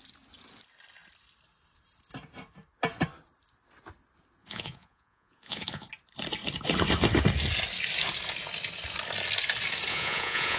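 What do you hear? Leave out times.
Water running and splashing out of a hydraulic accumulator tank as its flange and fittings are undone.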